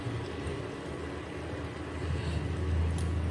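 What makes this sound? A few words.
rumble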